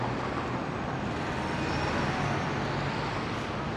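City street ambience: a steady wash of traffic noise from passing vehicles.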